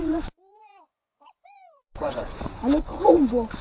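Low, muffled talking, broken by about a second and a half of dead silence where the sound cuts out completely; a single sharp click near the end.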